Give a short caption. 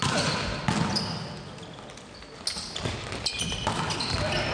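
Volleyball rally in a reverberant sports hall.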